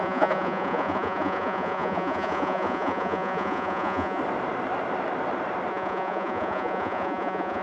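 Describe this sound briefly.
Diesel construction machinery running steadily at a street worksite, a low engine hum over a constant wash of machine and traffic noise, with a few sharp clanks scattered through the first two-thirds.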